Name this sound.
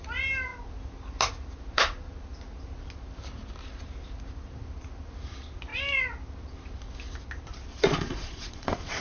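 cat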